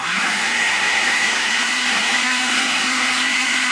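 Electric food processor switched on, its motor rising quickly in pitch as it comes up to speed and then running steadily with a whine, pureeing hot peppers and lemon in apple juice.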